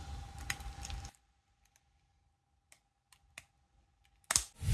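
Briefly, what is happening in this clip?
Spudger prying an iPhone battery loose from its alcohol-softened adhesive.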